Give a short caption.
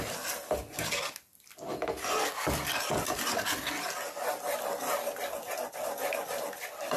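Wooden spatula scraping and rubbing across the bottom of a nonstick frying pan as a sugar syrup is stirred.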